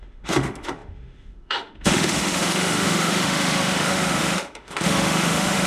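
Handheld air tool hammering rapidly against a truck's steel frame rail. It runs in two long spells, the first starting about two seconds in, with a short break about four and a half seconds in. A few light metal clanks come before it starts.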